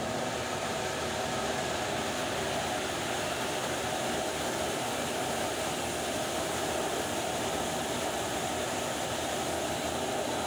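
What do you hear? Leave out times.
Industrial laundry machinery running with a loud, even mechanical noise that holds steady throughout.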